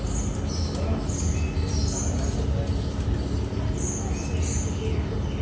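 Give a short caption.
Small birds chirping.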